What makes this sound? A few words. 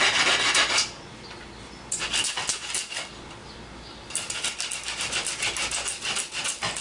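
hoop scraping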